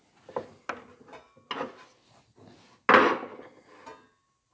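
Metal hand tools knocking and clattering on a table saw's table top as a screwdriver is set down and a steel square is repositioned against the blade. There are several light knocks, and one louder clatter with a short ring about two and a half seconds in.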